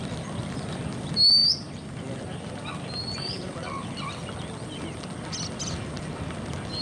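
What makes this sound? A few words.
bird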